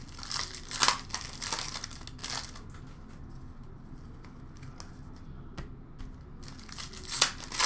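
Plastic hockey card pack wrapper crinkling as it is torn open and the cards handled, in short rustling bursts during the first few seconds and again near the end.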